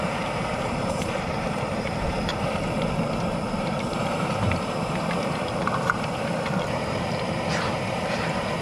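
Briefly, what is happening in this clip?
Steady hiss of a portable canister gas stove burner and battered yabby tails deep-frying in a small pot of oil, with a few light metal taps as the pieces are fished out with a fork.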